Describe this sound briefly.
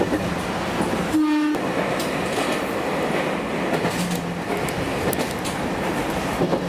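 JR Kyushu YC1-series hybrid diesel railcar running, heard from the driver's cab, with rail-joint clatter and a steady low hum from its drive.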